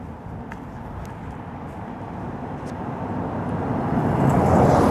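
A motor vehicle approaching, its noise growing steadily louder over about five seconds.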